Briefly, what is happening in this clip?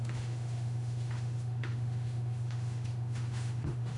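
Hands squeezing and mixing raw meatloaf mixture with crumbled crackers in a bowl: soft, wet squishing and faint ticks.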